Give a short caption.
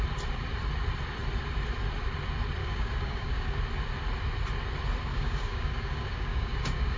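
Trading cards being handled and flipped through, giving a few faint clicks and slides, over a steady low background rumble.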